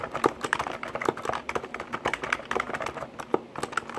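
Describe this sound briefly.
Fast, continuous typing on a Happy Hacking Keyboard (HHKB) with high-profile keycaps and silent sliders: a dense stream of key clacks in runs.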